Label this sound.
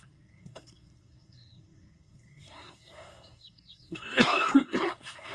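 animal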